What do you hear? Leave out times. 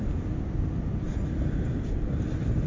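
Wind buffeting the microphone, a steady low rumble.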